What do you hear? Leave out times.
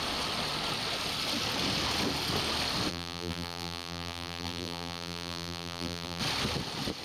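Wind blowing on the microphone, with a steady wash of sea and boat noise underneath.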